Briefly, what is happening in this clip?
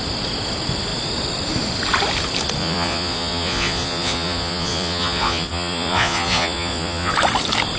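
Steady high-pitched insect chorus.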